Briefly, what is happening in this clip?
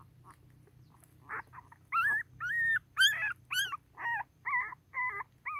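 A litter of young puppies whimpering and squeaking.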